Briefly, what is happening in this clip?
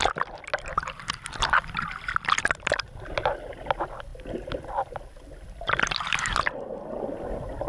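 Water sloshing and gurgling around a snorkeller's underwater camera.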